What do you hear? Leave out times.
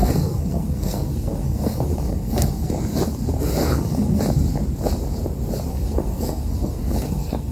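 Feet shifting and stepping in dry fallen leaves, faint crackling rustles over a low steady rumble.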